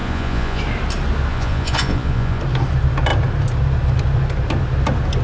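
A steady low mechanical hum, with scattered light metallic clicks and clinks from parts or tools being handled.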